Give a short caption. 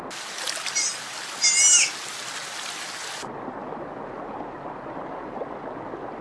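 Otters vocalizing.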